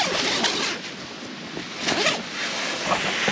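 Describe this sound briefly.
Tent door zipper being pulled open in a series of short, scraping pulls.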